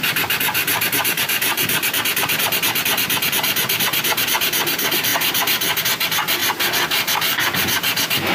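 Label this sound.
marker on paper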